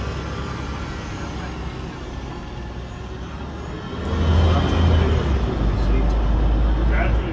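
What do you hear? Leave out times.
Street traffic.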